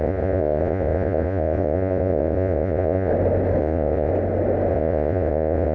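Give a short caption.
A 40 hp outboard motor running steadily at speed, pushing a small boat through the sea, with the rush of water from its wake.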